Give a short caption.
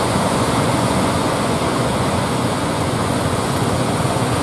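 Ocean surf breaking and washing onto the beach: a steady rushing noise without letup.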